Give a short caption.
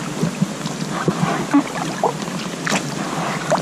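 Double-bladed kayak paddle strokes on calm water: the blades dipping and pulling, with drips and light splashes and small scattered knocks over a faint steady hiss.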